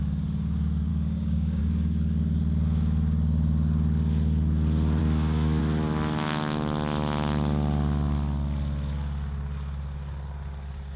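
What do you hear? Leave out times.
Single-engine piston aircraft with a radial engine (de Havilland Canada DHC-2 Beaver) on its takeoff run, the engine building to full power.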